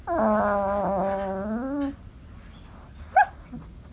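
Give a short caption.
Drowsy 30-day-old Labrador puppy whining and groaning in long, drawn-out moans.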